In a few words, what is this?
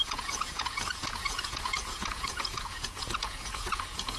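rope-twisting machine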